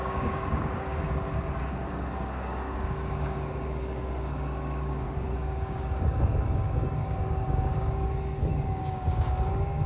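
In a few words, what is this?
excavator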